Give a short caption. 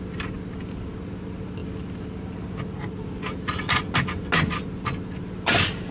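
A series of sharp knocks and blows, about nine, scattered irregularly, as wooden framing rafters are set and tapped into place against the roof sheathing.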